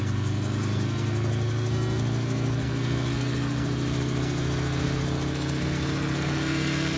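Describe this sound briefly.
RotorWay Scorpion helicopter with a Subaru engine conversion running on the ground, main and tail rotors turning.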